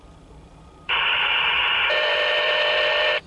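Diesel locomotive air horn sounding one steady blast of about two seconds, starting about half a second in and cutting off sharply; the chord grows fuller about halfway through.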